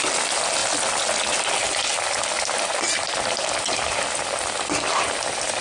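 Breaded bhetki fish chops deep-frying in hot oil in an aluminium kadai, just put in: a steady sizzle with scattered crackling pops, and a few sharp clicks of a metal spatula against the pan.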